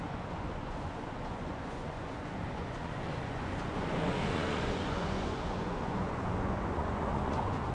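Steady, loud road and traffic noise with a deep rumble underneath.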